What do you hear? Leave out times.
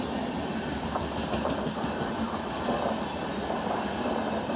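Express passenger train passing at speed without stopping: the wheels of its long string of coaches clatter on the rails in a steady, continuous rumble.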